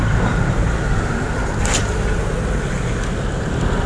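Steady low outdoor rumble of distant traffic, with one sharp click about two seconds in.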